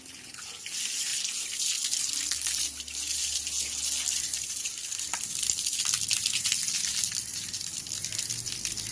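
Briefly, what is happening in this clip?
Garden hose spraying water over a wet dog and splashing onto concrete.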